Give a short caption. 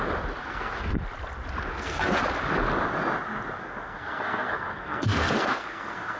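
Small waves washing onto a sandy beach in repeated swells, with gusts of wind buffeting the microphone.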